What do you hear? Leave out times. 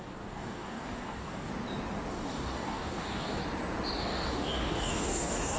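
Class 50 diesel locomotive with its English Electric 16-cylinder engine approaching at the head of a train, a low rumble growing steadily louder. Birds chirp several times over it.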